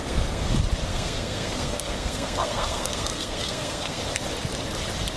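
Water running down the steel face of a water-feature wall, a steady rushing splash with a hand held in the flow, mixed with wind rumbling on the microphone.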